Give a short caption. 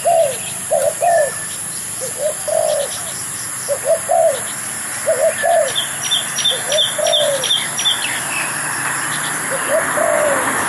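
Spotted doves cooing.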